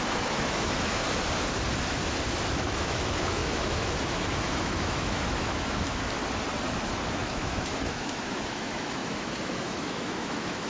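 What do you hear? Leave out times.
Steady rushing noise of riding a bicycle along a gravel path beside a fast mountain river: wind buffeting the microphone, tyres on gravel and rushing water blended together.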